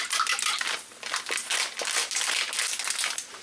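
A utensil beating egg and water in a stainless steel bowl, making rapid, irregular clicks and scrapes against the metal.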